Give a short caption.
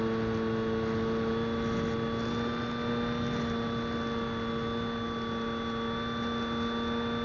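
Electric motor and propeller of a 2000 mm Super Skysurfer RC plane, heard from its onboard FPV camera: a steady whine over wind rush.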